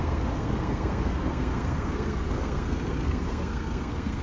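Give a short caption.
Steady street-traffic noise with the low hum of vehicle engines running.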